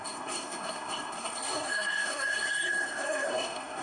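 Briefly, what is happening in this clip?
Flexity Outlook streetcar's steel wheels squealing on curved track.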